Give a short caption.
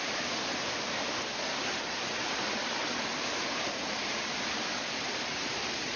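Small waterfall cascading over rocks into a stream: a loud, steady rush of water.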